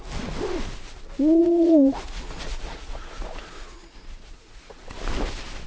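A man's drawn-out wordless vocal sound, a single held note of under a second about one and a half seconds in, with fainter short vocal sounds around it, as a hooked fish is fought on a bent rod.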